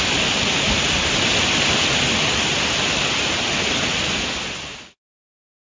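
Steady rain falling, an even hiss that fades out about five seconds in.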